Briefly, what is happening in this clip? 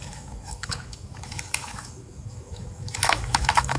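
Plastic spoon stirring thickening glue-and-saline slime in a clear plastic cup, making scattered sticky clicks and scrapes.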